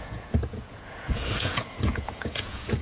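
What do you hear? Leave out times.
Flat-blade screwdriver clicking and scraping against the plastic retainer clip and connector on an accelerator pedal position sensor as the clip is pried loose, in irregular light clicks and short scrapes.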